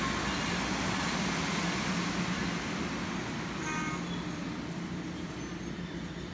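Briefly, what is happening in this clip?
Amtrak passenger train passing close by at speed.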